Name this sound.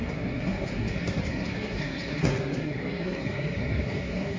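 machinery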